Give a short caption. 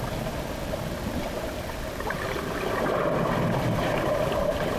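Underwater water movement heard muffled through a GoPro's waterproof housing.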